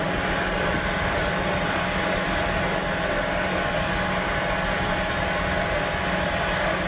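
Steady droning of a workshop machine running continuously, an even noise with a constant hum and tone that does not change.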